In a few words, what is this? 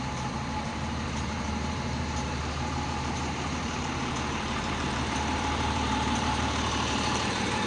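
truck engine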